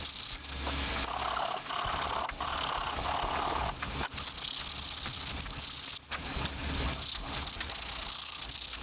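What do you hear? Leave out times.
Sandpaper rubbed by hand over a wooden knife handle: continuous rapid rasping strokes, with a low rumble underneath.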